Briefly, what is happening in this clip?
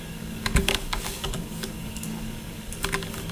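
Computer keyboard keystrokes: scattered taps in small clusters, the Escape key among them, over a faint steady hum.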